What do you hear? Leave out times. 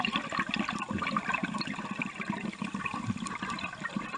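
Scuba breathing heard underwater: a continuous muffled rush of regulator airflow and exhaled bubbles.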